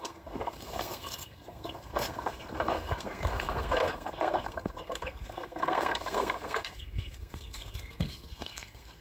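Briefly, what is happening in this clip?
Hens clucking on and off, mixed with the dry crackle and rustle of thin flatbread sheets being handled and stacked.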